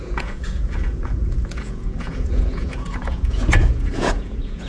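Recoil starter of a Honda GX35-clone four-stroke grass cutter engine pulled over by hand without firing: rope rasping and the starter clicking, with a stronger pull a little under four seconds in. The new engine is being turned over to work its fresh oil onto the bearing and piston before the first start.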